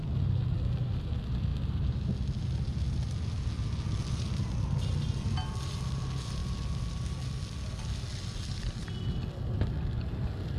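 Fish frying and sizzling on a large flat iron griddle over a wood fire, with a metal spatula scraping across the pan about halfway through and again near the end, over a steady low rumble.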